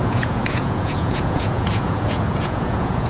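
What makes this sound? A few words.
hand rubbing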